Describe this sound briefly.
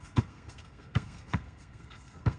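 A basketball bouncing on an asphalt court, with about six sharp thuds at an uneven pace.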